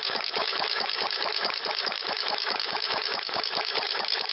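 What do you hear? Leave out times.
New Idea "Vari-Speed" antique single-cylinder stationary gas engine running steadily, firing with an even, rapid beat and no skipped strokes.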